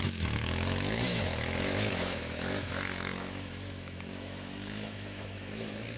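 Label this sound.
dirt bike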